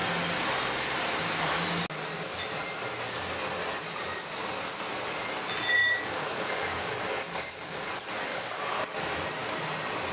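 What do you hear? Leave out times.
Metal lathe running, turning a large metal bearing ring clamped in a four-jaw chuck while the cutting tool scrapes across the spinning metal.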